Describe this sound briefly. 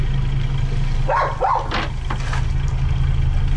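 Boat engine running steadily with a low hum.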